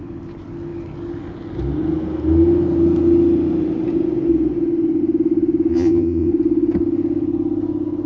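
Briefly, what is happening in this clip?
Toyota Soarer 2.5GT-T's 1JZ-GTE turbocharged straight-six, breathing through an aftermarket muffler, driven around at low speed. The engine note rises and falls as it goes through the gears.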